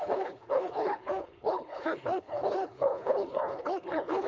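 Large shepherd dogs barking hard at each other through a wire kennel fence, a fast unbroken series of barks at about three a second.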